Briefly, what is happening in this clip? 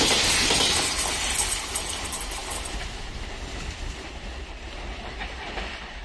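Passenger train coaches running past close by, steel wheels clattering over the rail joints in a fast clickety-clack.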